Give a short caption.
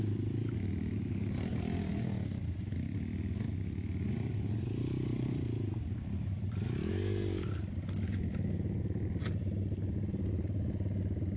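Pitbike engine running on an off-road ride, its revs rising and falling again and again, with occasional knocks from the bike over rough ground.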